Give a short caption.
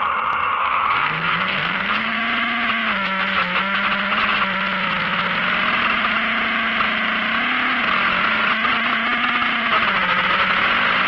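A short beep.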